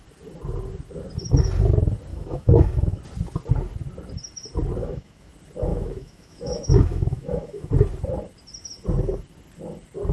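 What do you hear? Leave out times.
Lions growling and snarling over a carcass, a run of short, rough growls one after another.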